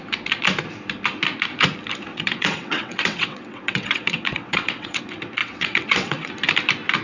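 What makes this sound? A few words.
computer keyboard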